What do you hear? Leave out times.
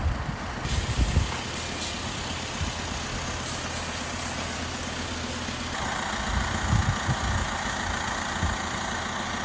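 Diesel lorry engines idling in a truck park, a steady low hum. Occasional low rumbles break over it.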